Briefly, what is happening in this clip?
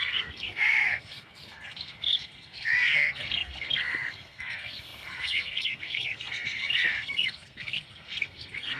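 Many birds calling at once, a busy chorus of short, repeated chirps and whistled calls.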